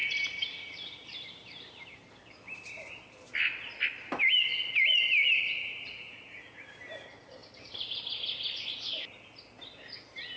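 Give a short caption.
Birds singing and chirping in short repeated phrases.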